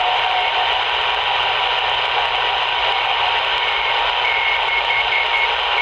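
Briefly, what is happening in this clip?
Static hissing from the speaker of a Kaito KA1102 shortwave receiver tuned to an empty band. Through it runs a faint steady whistle and a higher tone that cuts in and out.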